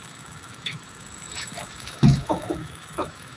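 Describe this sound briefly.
Model railroad train running on the track.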